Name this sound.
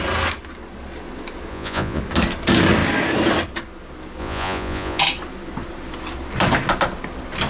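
cordless drill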